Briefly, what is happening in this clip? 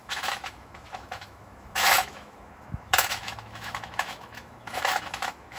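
Small metal parts clinking and rattling as they are rummaged through: an irregular string of short, sharp clinks with a brief metallic ring.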